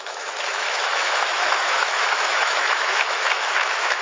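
Audience applauding, swelling over the first second and then holding steady.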